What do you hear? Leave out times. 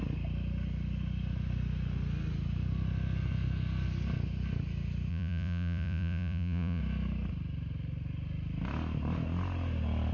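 Yamaha Raptor 700 ATV's single-cylinder engine, fitted with a twin-outlet exhaust, running loud under hard riding on dirt, its revs rising and falling again and again.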